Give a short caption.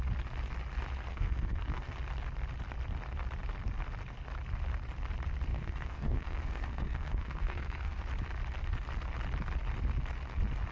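Wind buffeting the microphone: a steady low rumble that swells in gusts several times, over a continuous hiss.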